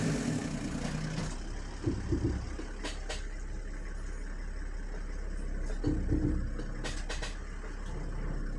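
Toyota Coaster bus diesel engine held at raised revs for about two seconds, then dropping back to a steady idle, as the exhaust brake is demonstrated on the parked bus. A few sharp clicks and short low rumbles come over the idle.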